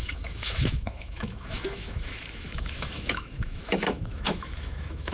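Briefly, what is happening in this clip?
Scattered clicks and knocks of fishing tackle being handled in a small boat.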